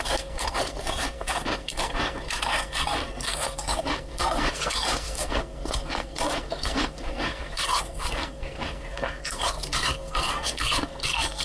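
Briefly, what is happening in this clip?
Crushed ice being bitten and chewed close to the microphone: a continuous, irregular run of crisp crunches.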